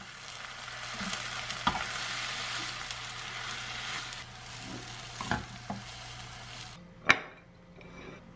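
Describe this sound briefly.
Shredded cabbage, carrot and egg mixture sizzling as it fries in a square egg pan on a gas hob.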